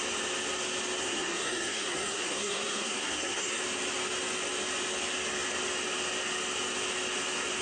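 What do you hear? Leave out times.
Vax OnePWR cordless carpet cleaner's suction motor running steadily, a constant whine over rushing air as it extracts liquid from the carpet.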